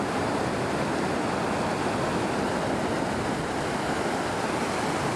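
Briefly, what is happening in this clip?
Steady, loud rush of a fast mountain stream tumbling over rocks.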